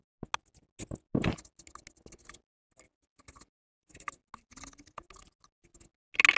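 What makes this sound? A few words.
paintbrush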